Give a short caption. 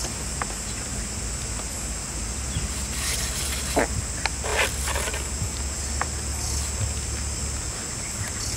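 Steady high-pitched insect chorus, crickets or cicadas.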